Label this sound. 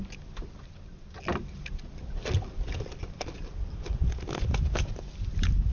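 fishing pliers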